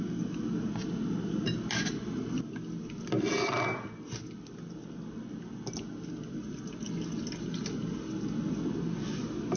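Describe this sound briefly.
Kitchen utensil clatter: chopsticks tapping and scraping against a glass mixing bowl and a kimchi jar as kimchi is transferred into pancake batter, in scattered clinks and knocks, over a steady low hum.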